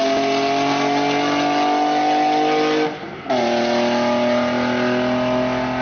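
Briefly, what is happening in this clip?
Alfa Romeo 156 V6 race car engine running hard under acceleration, its pitch rising steadily through each gear. Cuts between several passes, with quieter, more distant stretches in between.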